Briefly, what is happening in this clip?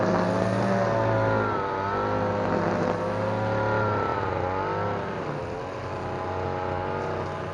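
NAC-BC520V petrol brush cutter's two-stroke engine running at high revs, its pitch dipping and recovering again and again as the spinning nylon line cuts through grass.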